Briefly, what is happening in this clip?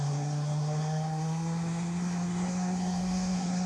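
Ford XF Falcon ute's straight-six engine held at high revs in a burnout, the rear tyres spinning with a steady hiss of tyre noise.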